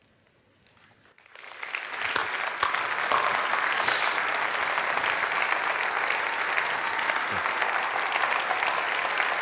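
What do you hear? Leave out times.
Congregation applauding steadily.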